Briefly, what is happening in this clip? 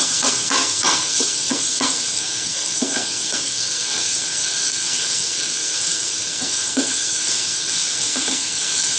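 Onions and tomatoes frying in oil in a non-stick kadai, with a steady sizzle.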